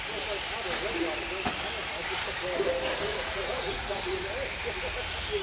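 1/10-scale short course RC trucks racing on an indoor dirt track: a steady hiss of motors and tyres, with faint indistinct voices underneath and a single sharp knock about one and a half seconds in.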